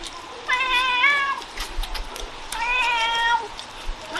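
A pet animal crying three times, with high, drawn-out calls about two seconds apart. The last call starts near the end.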